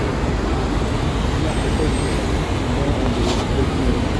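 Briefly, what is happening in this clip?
City street traffic.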